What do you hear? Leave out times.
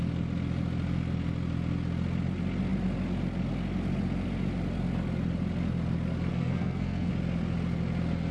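Caterpillar 302.7D CR mini excavator's diesel engine running at steady revs while its hydraulics lift a pickup truck bed.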